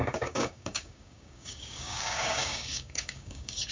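Craft knife slicing through a collaged paper board along a steel ruler: a faint scraping stroke lasting about a second and a half in the middle, with light clicks of the blade and ruler before and after.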